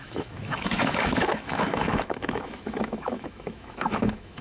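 A Freedom Ranger meat chicken flapping its wings and rustling its feathers while it is handled into a weighing basket. There is a longer flurry about half a second in and a shorter one near the end.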